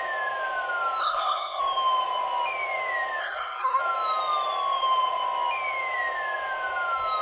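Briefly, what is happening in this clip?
Weather alert radio sounding an Emergency Alert System warning.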